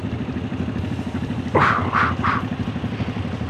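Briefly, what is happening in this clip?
Moto Guzzi V85 TT's air-cooled transverse V-twin running at low speed and idling as the bike rolls to a stop, a steady low pulsing beat heard from on board.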